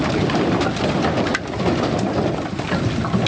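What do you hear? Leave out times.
Sawn firewood log rounds sliding and tumbling out of a tipped dump truck bed onto a pile.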